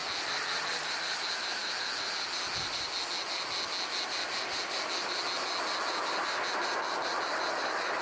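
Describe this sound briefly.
A steady chorus of crickets chirping, a high even pulsing trill.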